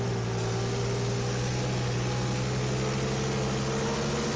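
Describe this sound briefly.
Diesel engine running under load, loud and steady.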